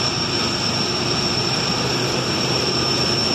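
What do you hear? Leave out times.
CSX diesel freight locomotive approaching with a steady rumble.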